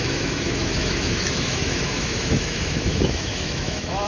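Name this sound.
vehicle horn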